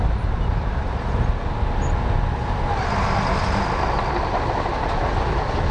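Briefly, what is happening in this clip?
Komatsu crawler bulldozer working: its diesel engine runs steadily under load while the steel tracks clatter as the blade pushes and spreads dirt.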